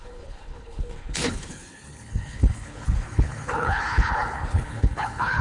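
Dramatic sound-design soundtrack: a sudden loud hit with a falling sweep, then rapid heartbeat thumping. Two short wavering pitched sounds ride over the thumps near the end.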